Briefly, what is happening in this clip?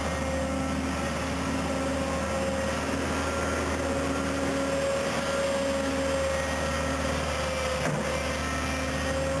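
Fiat Hitachi EX165 tracked excavator's diesel engine running steadily as the machine works its boom and bucket, with a steady whine over the engine note.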